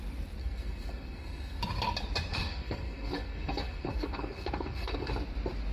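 Amber plastic dome lens of a magnetic beacon light being fitted and twisted onto its base by hand: a run of small plastic clicks and scrapes, the sharpest about two seconds in.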